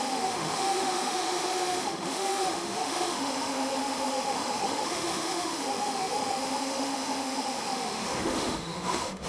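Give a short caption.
DeWalt cordless drill driving an oiled 3.5-inch hole saw through a wooden guide board into the truck's steel bed floor.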